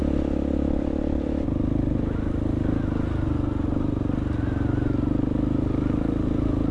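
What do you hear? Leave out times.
Dual-sport motorcycle engine running under way, heard from on the bike, its steady note dropping and picking back up several times as the throttle changes.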